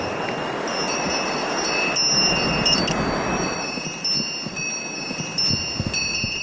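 Chimes ringing: high, clear tones struck one after another and left to ring on, over a soft rustling hiss that fades away about halfway through.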